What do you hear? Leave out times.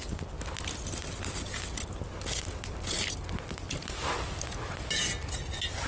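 Light, scattered clinks and knocks of metal camp cookware and utensils being handled.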